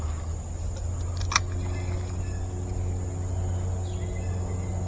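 Spinning reel being cranked during a lure retrieve, a steady whir from about two seconds in, with one sharp click about one and a half seconds in. A constant high insect trill runs underneath.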